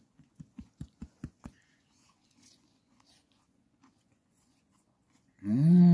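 Close-up chewing of crunchy panipuri puris: a quick run of about ten low crunches in the first two seconds. Near the end, a loud hummed 'mmm' of enjoyment with the pitch arching up and then down, overlapped by a second held hum.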